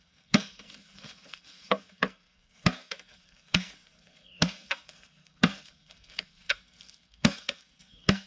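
Machete chopping into a thick green bamboo culm to cut through it, about a dozen sharp strikes at roughly one a second.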